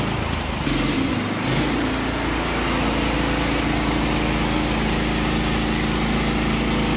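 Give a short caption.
Norwood LumberMate LM30 portable bandsaw mill's gasoline engine running steadily.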